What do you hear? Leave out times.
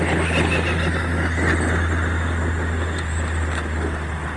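Traxxas E-Maxx electric radio-controlled monster truck driving over gravel and dirt.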